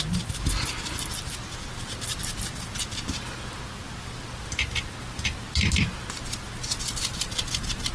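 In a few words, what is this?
paint sponge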